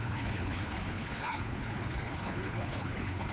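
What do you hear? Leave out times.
Steady low outdoor rumble with short, scattered snatches of distant, indistinct voices.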